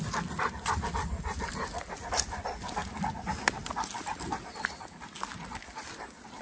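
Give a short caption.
Greater Swiss Mountain Dog panting steadily and rapidly while walking.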